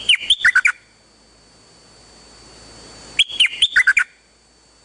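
Caged songbird (the Thai 'nok dok taeng') singing two short phrases of quick, clear whistled notes about three seconds apart, each under a second long. A steady thin high tone runs underneath.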